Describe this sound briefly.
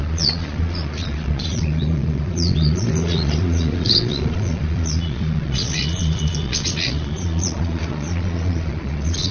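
Small aviary finches chirping: many short, high cheeps that fall quickly in pitch, scattered irregularly throughout, over a low steady background rumble.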